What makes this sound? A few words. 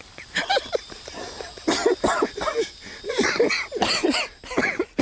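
cough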